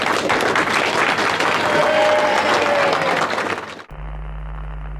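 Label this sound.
applause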